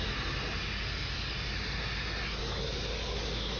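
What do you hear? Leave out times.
Abrasive grit-blasting nozzle running continuously: a loud, steady rush of compressed air and grit striking the steel of a truck axle and brake drum, over a constant low hum.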